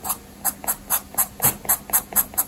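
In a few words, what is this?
pencil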